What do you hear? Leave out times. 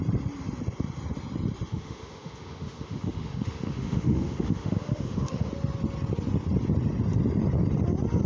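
Wind buffeting the microphone over choppy sea and surf.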